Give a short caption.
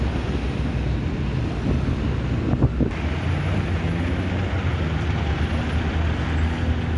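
Roadside highway traffic noise: a steady low engine hum from nearby vehicles under a broad wash of passing traffic.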